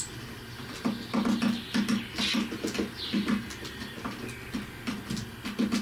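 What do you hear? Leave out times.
Great tits at a feeder.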